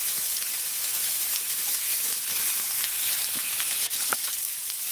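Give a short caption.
Pork loin chops sizzling in smoking-hot oil in a cast iron skillet as they are laid in one after another.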